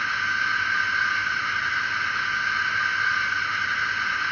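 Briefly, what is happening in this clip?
Steady hum and hiss through a model locomotive's small sound-decoder speaker, with a constant high tone over a band of hiss and almost no bass: the standing idle sound of a model electric locomotive.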